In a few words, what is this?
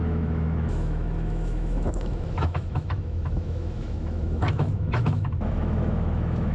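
tractor engine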